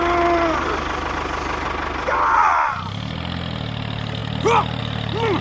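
Tractor engine sound for a toy tractor: a fast, rattly running that changes to a steadier, lower hum about two and a half seconds in.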